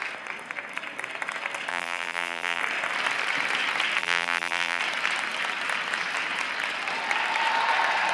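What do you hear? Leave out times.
Audience applauding in an ice rink arena.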